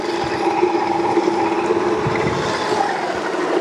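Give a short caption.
Toro eFlex battery-electric reel greensmower with a groomer unit fitted, running while mowing and mulching the clippings: a steady mechanical whirring hum from the spinning reel and groomer.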